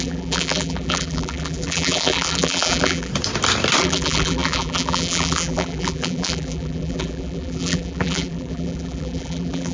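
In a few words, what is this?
crinkling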